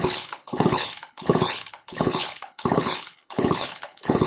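Petrol chainsaw's recoil starter pulled in quick short strokes, about two a second, spinning the two-stroke engine over freely with the spark plug out of the cylinder. It is a spark test, the plug held in its cap against the cylinder to check for current.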